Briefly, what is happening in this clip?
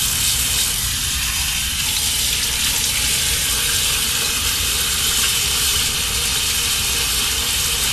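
Water running steadily from a bathroom sink tap.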